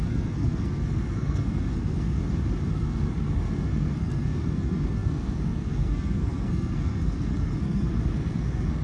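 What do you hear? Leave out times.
Steady low rumble of a Boeing 737-900ER's engines and airflow heard inside the passenger cabin.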